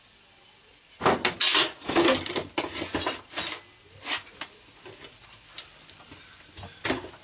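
Metal clinks and knocks from handling tools and air blow gun parts on a workbench. A dense clatter starts about a second in and lasts a couple of seconds, then thins to scattered clicks, with one sharper knock near the end.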